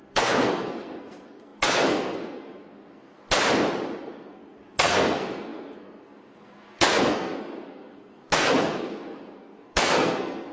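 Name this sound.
rifle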